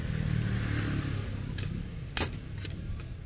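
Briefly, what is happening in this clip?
Steady low motor rumble, with a few sharp clicks and taps as the springs and metal frame of a disassembled Epson inkjet printer are handled.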